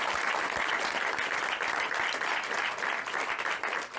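Applause, many hands clapping steadily, tapering off near the end.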